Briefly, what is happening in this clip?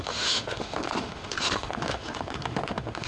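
Irregular crackling and rustling of dry grass and leaves, with many short, sharp crunches.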